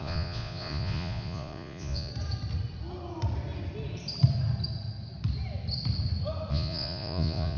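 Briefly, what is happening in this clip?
A basketball bouncing and dribbling on a sports hall's wooden floor, with short squeaks of sneakers and players' indistinct shouts.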